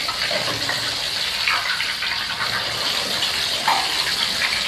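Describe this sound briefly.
Crumb-coated chicken leg deep-frying in hot oil in a karahi: a steady sizzle and bubbling, about one to two minutes into frying.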